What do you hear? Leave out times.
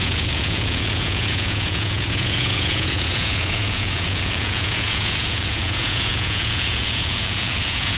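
Several large motorcycles, mostly KTM LC8 V-twins, running at low revs as they roll off one after another, a steady deep engine drone.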